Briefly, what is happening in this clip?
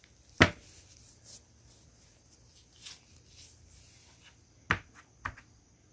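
Naphthalene mothballs cracking and crunching as they are crushed into powder under the base of a glass bottle on a tabletop.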